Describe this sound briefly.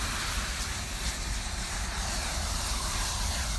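Matchstick sculpture igniting in a chain reaction, thousands of match heads flaring one after another in a continuous fizzing hiss of fire.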